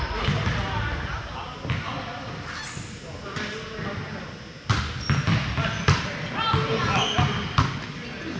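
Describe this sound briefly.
Indoor volleyball play in a large, echoing gym hall: the ball is struck and hits the floor again and again in sharp smacks, among indistinct players' voices.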